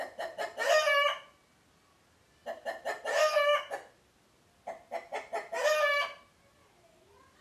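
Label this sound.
rooster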